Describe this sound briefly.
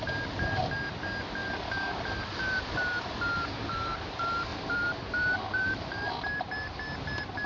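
Hang-gliding variometer beeping its climb tone.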